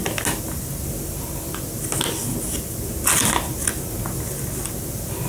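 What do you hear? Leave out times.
Foil-lined plastic candy pouches crinkling as they are handled.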